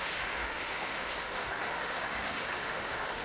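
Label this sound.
applause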